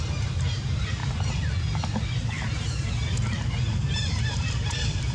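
Short, high-pitched squealing calls from young macaques, several in quick succession near the end, over a steady low rumble.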